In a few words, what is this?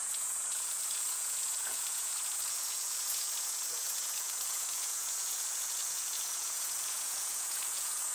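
running water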